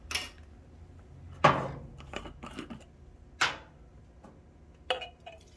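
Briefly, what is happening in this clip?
Small containers being handled and set down on a bench.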